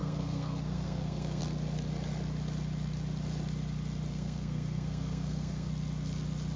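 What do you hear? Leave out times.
Electric walk-behind lawn mower running steadily with an even motor hum as it is pushed through long grass.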